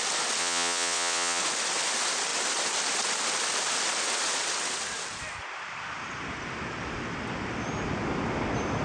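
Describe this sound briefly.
Water rushing over a low dam spillway and down a stone fish ladder: a steady hiss.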